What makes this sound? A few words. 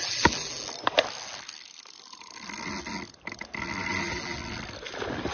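water splashing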